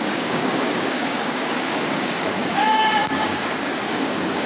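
Freestyle swimmers kicking and splashing in a reverberant indoor pool: a steady wash of water noise. About three seconds in, a short high-pitched call and then a single sharp click.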